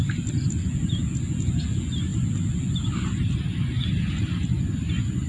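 Outdoor ambience at a rural pond: small birds chirping in short, scattered calls over a steady low rumble.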